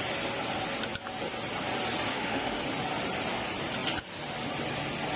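Injection moulding machine running with a steady, even hiss and low hum of machine noise, which drops out briefly twice, about a second in and again about four seconds in.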